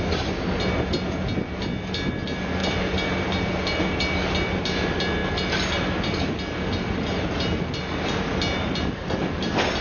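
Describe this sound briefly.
Freight cars rolling slowly over the rails with a steady rumble and clatter of wheels.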